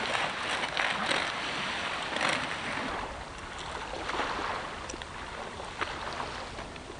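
Outdoor rush of wind and small waves lapping on the shore: an even hiss, stronger and gusting in the first three seconds, then softer, with a few faint clicks.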